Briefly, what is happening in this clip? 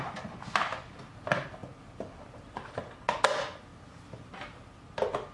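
A plastic vegetable slicer being handled on a wooden board.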